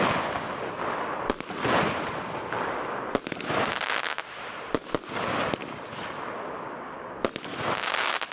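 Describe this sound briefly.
A 19-shot, 30 mm consumer fireworks battery (cake) firing in sequence.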